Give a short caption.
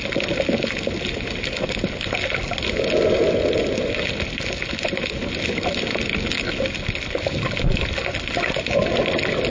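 Underwater ambience over a coral reef: a constant fine crackle of clicks, the usual sound of snapping shrimp on a reef.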